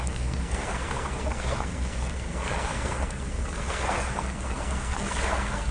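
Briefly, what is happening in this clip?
Wind rumbling steadily on the microphone.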